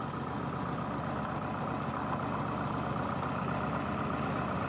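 Lada four-cylinder petrol engine idling steadily, heard from underneath the car, running with its sump drained of oil.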